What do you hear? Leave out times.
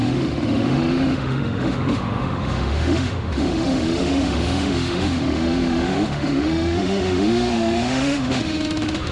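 Several off-road motorcycle or ATV engines running and revving together, their pitches rising and falling as they overlap.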